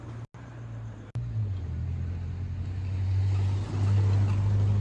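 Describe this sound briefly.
A vehicle engine idling.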